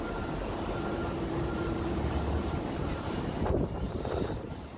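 Distant street noise with a light-rail tram running along the road below, a steady low hum for the first couple of seconds. A single sharp bump about three and a half seconds in is the loudest sound.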